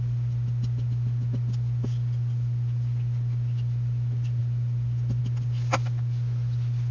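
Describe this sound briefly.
Steady low hum under faint handling noise as lace and paper are arranged by hand and a glue bottle is picked up.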